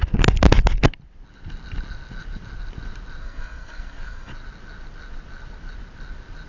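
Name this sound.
handling noise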